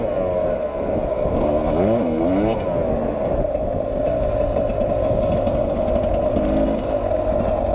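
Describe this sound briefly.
Sherco 300 SE-R two-stroke enduro motorcycle engine running under way, its revs repeatedly climbing and dropping as the rider throttles and changes gear.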